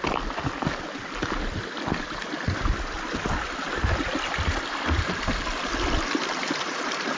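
Footsteps on a trail and wooden boardwalk, irregular low knocks that stop about six seconds in, over a steady rush like a flowing stream.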